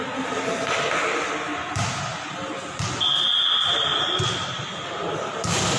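Volleyball referee's whistle blown once, one held high note of about a second, followed a couple of seconds later by the sharp smack of the ball being hit, the loudest sound, echoing in a large sports hall. A couple of duller ball knocks come before the whistle.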